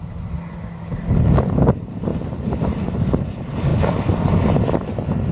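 Single-engine light propeller plane running in flight, its engine drone mixed with wind rumbling on the microphone. The sound changes abruptly about one and a half seconds in.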